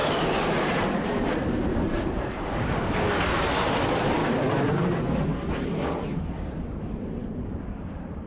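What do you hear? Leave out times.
Low-flying military jets passing.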